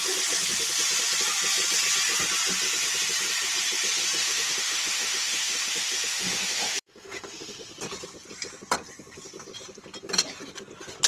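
Raw pork pieces sizzling in hot oil in a pan, a steady loud hiss. About six and a half seconds in it cuts off abruptly, and after that come quieter sharp clicks and scrapes of a utensil against the pan as the meat is stirred.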